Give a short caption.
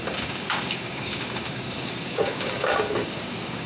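Salmon frying in a hot pan on a gas range, a steady sizzle.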